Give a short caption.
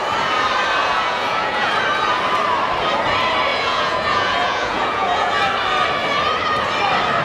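Crowd of spectators shouting and cheering continuously, many voices overlapping at a steady loud level.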